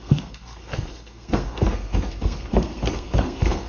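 Footsteps going down carpeted stairs: a steady run of dull thumps, about three steps a second, getting going about one and a half seconds in.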